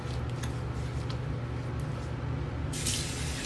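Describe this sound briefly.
A tap runs into a bathroom sink while water is splashed onto the face to rinse off shaving lather.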